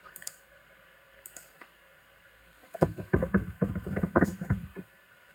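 Typing on a computer keyboard: a quick run of keystrokes starting about two and a half seconds in and lasting about two seconds, after a few faint clicks.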